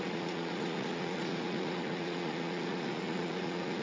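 Steady mechanical hum with a constant tone, like a room appliance running, and a couple of faint ticks about a second in.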